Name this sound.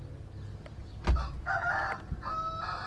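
rooster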